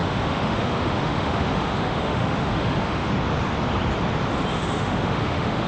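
Steady rushing noise of a waterfall, even and unbroken, with a brief faint high chirp about five seconds in.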